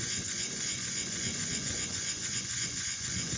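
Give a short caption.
Spinning fishing reel being cranked steadily, a continuous rhythmic whirr from its gears, while reeling in a hooked fish with the rod bent under load.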